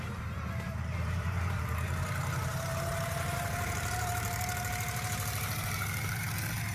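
Engine of a lifted buggy on huge lugged tractor-style tyres, running with a steady low rumble as it drives slowly past, with a thin whine that rises a little in pitch through the middle. The sound cuts off suddenly near the end.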